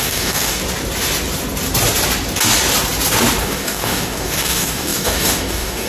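Household handling noises in a small room: faint rustling and light knocks as things are moved about, with one sharp knock a little under two and a half seconds in.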